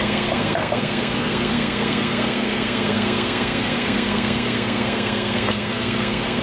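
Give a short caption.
Steady hum and hiss, with a few light clicks of metal parts being handled as an industrial sewing machine head is taken apart.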